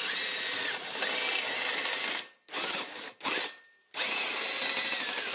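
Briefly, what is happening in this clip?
A power drill with a step drill bit cutting through the thin metal wall of a pony keg to enlarge a hole.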